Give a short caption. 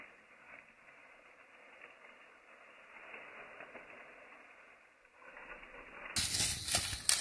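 Rustling of dry grass that sounds muffled and thin for most of the time.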